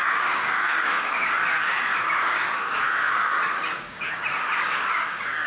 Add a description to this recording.
We were having a barbeque when I heard the Rooks start to call as they gathered together for the night. I'd heard them the day before and really wanted to get a recording so I ran as fast as I could and placed my recorder on the ground beneath the trees. Unfortunately I missed the start of their calling. I can't remember the exact time but it was dusk. Recorded on a Zoom H1.